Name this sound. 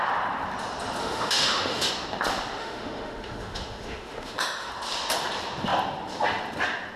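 airsoft gun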